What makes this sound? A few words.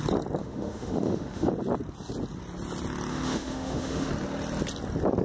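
footsteps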